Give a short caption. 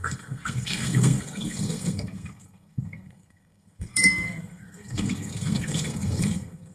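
Water running from a kitchen tap into a stainless steel sink as glasses and a cup are rinsed under the stream, the splashing coming and going in three spells with short lulls between.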